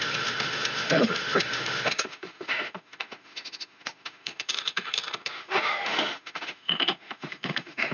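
1921 Dalton B4 metal lathe, driven by a flat leather belt, running with a steady whir, a fixed tone and regular light ticking, then cutting off suddenly about two seconds in. After that come scattered metal clicks and clunks of the tailstock and tools being handled.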